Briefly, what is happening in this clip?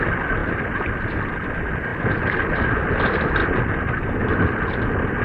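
Steady wind and sea noise: small waves washing against a rock breakwater, with wind on the microphone.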